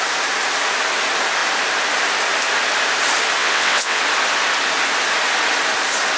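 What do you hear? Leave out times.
Steady rain falling on wet pavement: an even hiss of drops splashing on the soaked surface.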